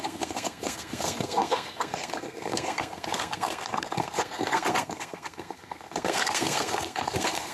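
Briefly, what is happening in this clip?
A small cardboard mystery box being handled and opened by hand: packaging rustles and scrapes.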